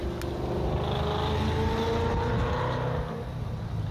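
A motor vehicle's engine running over a low rumble, its pitch rising slowly as it accelerates, then fading near the end. A short click sounds just after the start.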